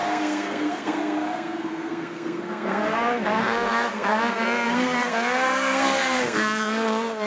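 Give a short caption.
Rally car engines driven hard on a dirt track, revving up and dropping back again and again with gear changes and throttle lifts as the cars slide through the corners.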